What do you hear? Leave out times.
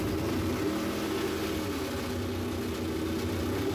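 Freshly built Ford 351 Cleveland V8 with a four-barrel carburetor running steadily on an engine stand during its first break-in run.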